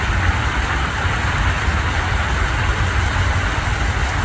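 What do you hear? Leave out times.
Steady hum of distant road traffic with a low rumble.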